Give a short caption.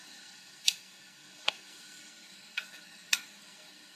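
Scattered sharp clinks and knocks of dishware and wooden chopsticks against a plate as food is served, about a dozen spread out over a faint steady hum.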